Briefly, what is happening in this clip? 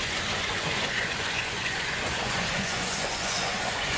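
Passenger train coaches rolling past close along the platform: a steady, loud rush of wheel and rail noise.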